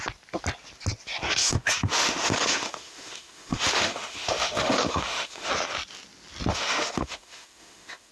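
Plastic wrapper of a sticker packet crinkling and rustling in a child's hands as it is opened, with sharp crackles and taps throughout; it dies down about seven seconds in.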